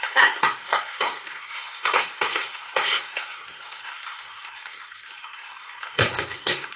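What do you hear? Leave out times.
Cooked rice being scraped out of a pot with a spatula into a hot frying pan and stirred over a steady sizzle.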